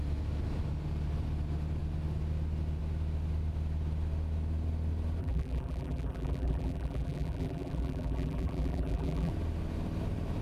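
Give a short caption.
Light aircraft's piston engine and propeller droning steadily, heard inside the cabin.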